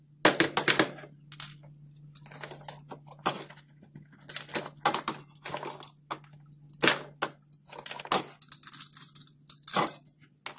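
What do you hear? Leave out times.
Metal exhaust heat-muff parts being handled and fitted onto an exhaust pipe: irregular clinks, clicks and knocks of metal on metal, over a steady low hum.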